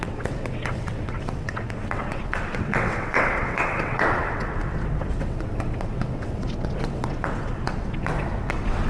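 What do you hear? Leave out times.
Scattered sharp taps and clicks at an irregular pace, each with a brief ringing tail, over a faint low hum.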